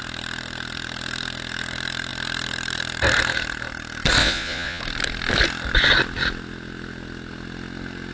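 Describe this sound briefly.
ATV engine running steadily while the quad rides along a snowy trail, its pitch shifting a little as it goes.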